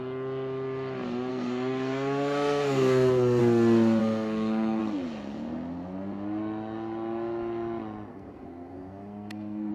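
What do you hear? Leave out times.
Single-cylinder 30cc two-stroke gasoline engine of an MX2 RC aerobatic airplane in flight, its pitch rising and falling with throttle and manoeuvres.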